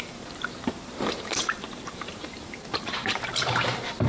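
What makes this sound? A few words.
wet wood handling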